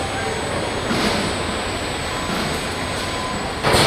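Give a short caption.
Car assembly-line factory noise.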